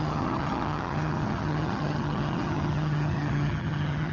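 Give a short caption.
Road traffic on wet pavement.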